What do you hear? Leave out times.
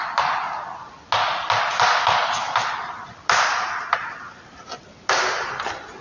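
Chalk tapping and scratching on a chalkboard as words are written: a dozen or so sharp, irregular taps, each trailing off into a short scrape.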